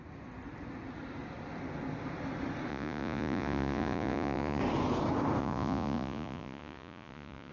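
A road vehicle passing by: its noise builds steadily for about five seconds, peaks, then falls away quickly.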